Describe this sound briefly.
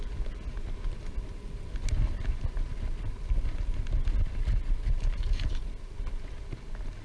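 Wind buffeting the microphone during a bicycle ride.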